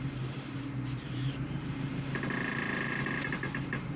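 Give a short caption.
Isuzu NPS diesel truck running slowly with a steady low hum, towing an off-road caravan over a dirt track.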